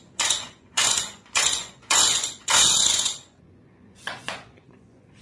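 Plastic toy gun being worked: about eight short rasping mechanical bursts, two longer ones in the middle, then a quick double rasp about four seconds in.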